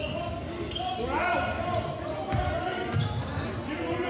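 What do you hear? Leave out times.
Gym crowd talking and calling out over a basketball game, with a basketball bouncing on the hardwood court at intervals, echoing in the large hall.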